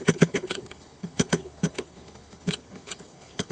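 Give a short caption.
A steel pick scraping, prying and clicking against the metal case and terminals of an old garden-tractor ignition switch, in irregular bursts of rapid clicks with short pauses between them.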